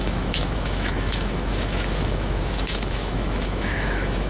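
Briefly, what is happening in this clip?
Dry reed stems being snapped by hand into kindling lengths.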